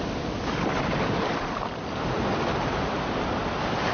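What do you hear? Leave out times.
Small waves breaking and washing up a sandy beach, with wind buffeting the microphone.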